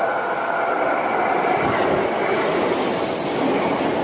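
Seibu 40000 series electric commuter train passing at close range. Wheels run over the rails with a steady rushing noise that builds as the train reaches the camera, and a faint whine fades out in the first two seconds.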